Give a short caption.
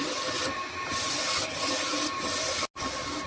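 A3 UV flatbed printer printing on bottles in a rotary attachment.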